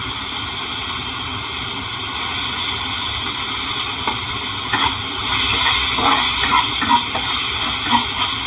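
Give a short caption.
Chopped chilli and aromatics sizzling in oil in a stainless-steel honeycomb-textured wok, stirred and scraped with a plastic spatula that knocks against the pan in frequent irregular clicks.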